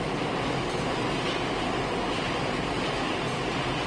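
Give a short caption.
Feed-mill machinery running with a steady, even noise as chicken feed is mixed and readied to be blown through pipes to the barns.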